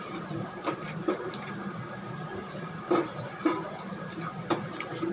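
A crumbly flour mixture being mixed by hand in a stainless steel bowl: soft rubbing with a few sharp, irregular clicks of fingers knocking against the steel, the loudest a little after two and a half seconds in. A faint steady hum lies underneath.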